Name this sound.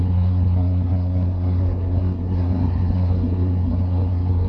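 diesel locomotive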